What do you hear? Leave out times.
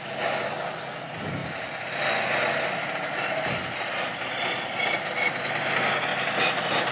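A Geräteträger (tool-carrier tractor) towing a two-axle trailer drives past with its engine running steadily.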